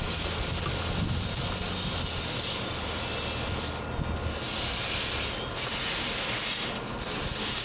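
Nitrogen hissing as it blows out the open end of a freshly brazed copper refrigerant line into a cloth. The line was brazed without a nitrogen purge, so the gas is blowing out oxide flakes. The hiss is steady, with a few brief breaks after the middle.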